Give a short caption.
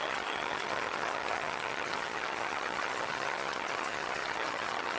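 Long, steady applause from a concert audience and the orchestra on stage.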